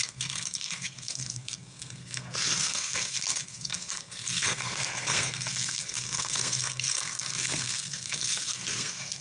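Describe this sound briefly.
Dry soap shavings crunching and crackling as a hand scoops, squeezes and sifts through them: a dense run of small crisp crackles.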